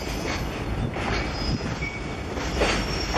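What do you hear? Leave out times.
Container freight train, hauled by an EF210 electric locomotive, crossing a steel girder bridge.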